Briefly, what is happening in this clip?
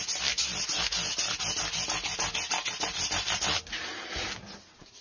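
Sanding sponge rubbed rapidly back and forth along the edge of a guitar fretboard, smoothing the newly installed fret ends.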